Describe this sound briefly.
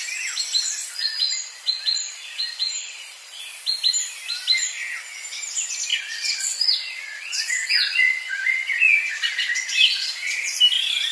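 Many birds chirping and singing together in short, high, overlapping calls, over a faint steady high hiss.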